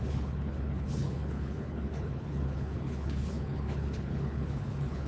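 A steady low hum of room noise, with a few faint, brief rustles of silk saree fabric being handled.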